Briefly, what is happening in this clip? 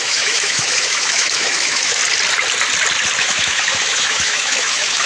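Small spring-fed forest stream running steadily, a faint, even rush of water.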